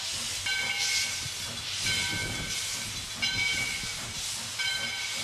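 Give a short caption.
Steam locomotive No. 40 pulling out with steam hissing from its open cylinder cocks while a bell rings steadily.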